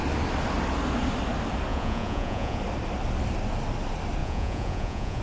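Steady city street traffic noise mixed with a low wind rumble on the microphone of a moving bicycle.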